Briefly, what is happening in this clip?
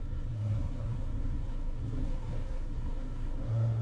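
Boat engine running at cruising speed under way, a steady low drone heard from inside the pilothouse cabin.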